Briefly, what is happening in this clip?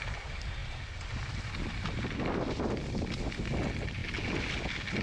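Wind rumbling on an action camera's microphone during a downhill ski run, with the skis hissing and scraping over groomed snow in swells that come and go with the turns.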